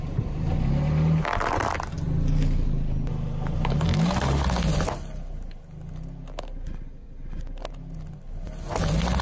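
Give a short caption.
Car engine running as a car tyre rolls slowly over things on asphalt, with three loud crunching bursts as items are crushed under the tyre.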